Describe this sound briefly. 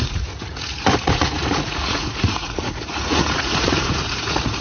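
Dry leaves and litter rustling and crackling as a wire-mesh snake trap is lifted and shifted by hand.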